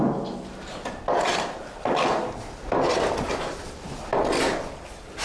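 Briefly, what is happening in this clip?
A shovel scraping manure along the floor gutter beside pig pens.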